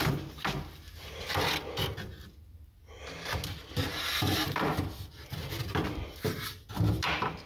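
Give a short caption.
Wooden slatted rack being handled and slid into the slots of a wooden smoker cabinet: irregular wooden knocks and scrapes.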